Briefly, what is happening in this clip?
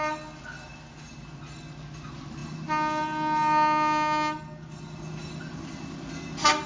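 Horn of a 1928 Plymouth gas locomotive blowing three blasts.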